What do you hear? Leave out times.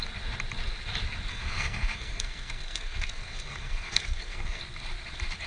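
Wind buffeting the microphone of a camera on a moving bicycle: a heavy, gusting low rumble with scattered small clicks and rattles from the ride.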